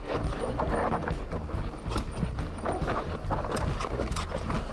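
Mountain bike clattering and rattling over rough, rocky ground in a rapid, irregular run of knocks, with wind rumbling on the microphone.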